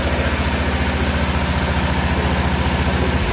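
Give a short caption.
Cub Cadet 1650 Hydrostatic garden tractor's single-cylinder Kohler engine running steadily at idle.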